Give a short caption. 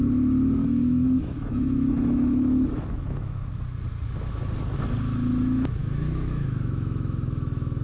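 KTM RC sport bike's single-cylinder engine pulling away and riding.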